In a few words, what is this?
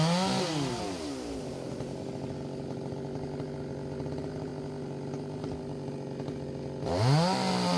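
chainsaw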